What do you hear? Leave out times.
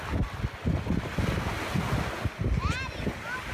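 Wind buffeting the microphone in uneven gusts over a steady wash of surf.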